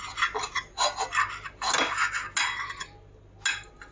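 A kitchen knife sawing through a rolled-flat slice of white bread on a glass plate, the blade rasping in short strokes. A few sharp clicks come through where the blade meets the glass.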